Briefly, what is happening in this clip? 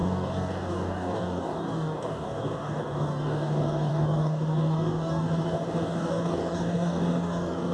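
1964 Peterbilt 351's diesel engine running, heard from inside the cab on the road.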